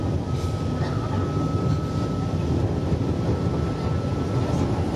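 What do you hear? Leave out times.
Manila MRT Line 3 train running, a steady rumble of wheels and motors heard from a moving carriage.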